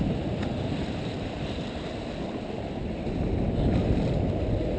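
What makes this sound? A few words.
wind and water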